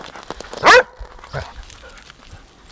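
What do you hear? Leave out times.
A dog barking.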